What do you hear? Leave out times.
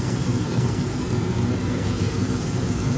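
Steady, even kitchen hiss with a faint low hum underneath, no distinct knocks or scrapes.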